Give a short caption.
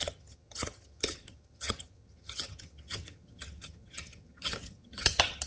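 Hands squishing and kneading glossy slime.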